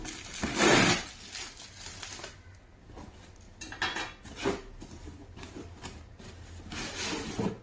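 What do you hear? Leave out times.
Cardboard shipping box being opened by hand: scraping and rustling as the flaps are pulled open and the shoebox inside is handled. It comes as several short bursts.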